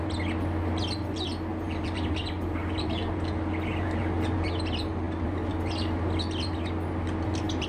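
Birds chirping in many short, repeated calls over a steady low hum.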